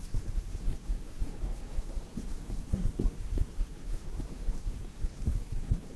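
A marker writing on a glass lightboard: irregular soft taps and strokes as words are written out.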